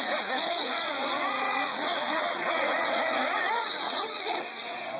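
Several nitro RC truggy engines racing at once, each one's high-pitched note rising and falling as it revs up and backs off.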